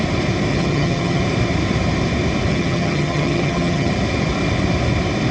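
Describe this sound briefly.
Air conditioner running steadily: an even low rush of air and motor noise, with faint constant tones above it.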